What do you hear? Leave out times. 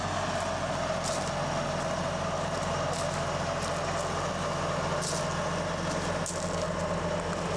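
1979 Bantam 366C excavator's diesel engine running at raised throttle.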